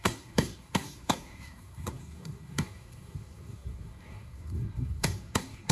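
Boxing gloves smacking focus mitts in sharp slaps. A quick combination of four punches comes first, then a single punch, then three more punches near the end.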